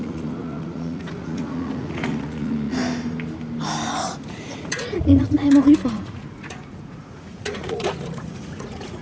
kinder bauen aus holzteilen und mit eimern und blechbüchsen ein aquaedukt und probieren es dann aus. stimmen, wasserplätschern, lachen, verkehr, passanten.